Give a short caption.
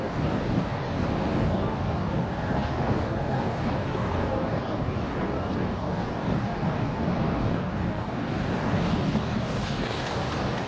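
Steady road and wind noise from a car driving, with a low rumble that holds an even level throughout.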